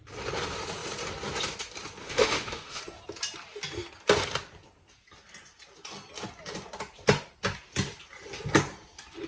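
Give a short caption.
Kitchen utensils clinking and knocking against bowls and pots.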